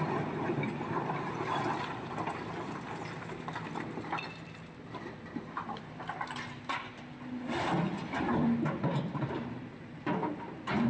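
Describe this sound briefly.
Hydraulic excavator, a SANY 225, running hard while loading stone into a Tata Prima dump truck.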